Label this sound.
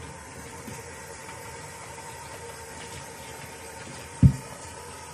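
water tap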